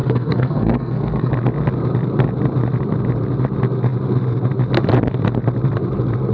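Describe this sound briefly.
Steady wind rush on the microphone of a bicycle-mounted camera, with tyre noise on asphalt, from a road bike on the move. Scattered sharp clicks run through it.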